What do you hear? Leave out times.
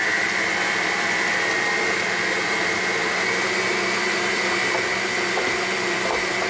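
An electric mixer beating cream cheese, mascarpone and ricotta together in a bowl.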